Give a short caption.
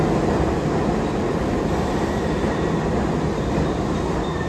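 New York City subway train running on the track.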